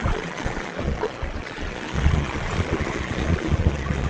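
Wind buffeting the microphone in gusts, heavier from about two seconds in, over the wash of the sea against the rocks.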